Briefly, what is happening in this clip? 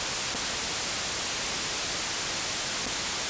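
Loud, steady static hiss like white noise, unchanging throughout.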